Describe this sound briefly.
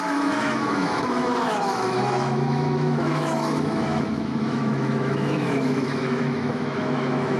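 Several GT3 race car engines running loud and overlapping, their engine notes falling in pitch several times as the cars come down toward Eau Rouge.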